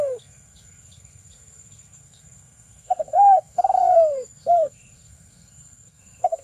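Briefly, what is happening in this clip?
Spotted dove cooing.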